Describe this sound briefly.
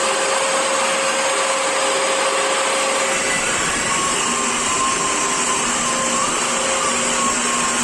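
Benchtop table saw running steadily under load, its blade ripping a thick wooden plank lengthwise. This is one of several passes to resaw it into two boards.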